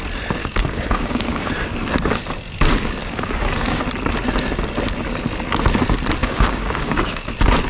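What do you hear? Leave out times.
A 2021 Giant Reign Advanced Pro 29 full-suspension mountain bike ridden down a dirt singletrack: tyres rolling over dirt and roots, with many sharp knocks and rattles from the bike over bumps. Low wind rumble on a chest-mounted camera microphone runs underneath.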